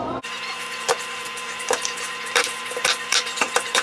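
Kitchen knife cutting red potatoes on a plastic cutting board: a run of irregular sharp knocks as the blade strikes the board, loudest a little after three seconds in.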